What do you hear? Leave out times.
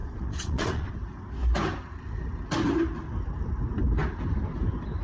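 Shave hook scraping lead sheet at the joint around the base of a pipe sleeve, in irregular short strokes and clicks, cleaning the lead ready for lead welding.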